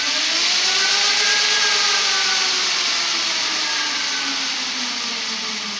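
Yatri electric motorcycle's drive motor spinning the rear wheel with no load, the bike up on a stand. Its whine rises in pitch to a peak about two seconds in, then falls away as the wheel slows, over a steady hiss.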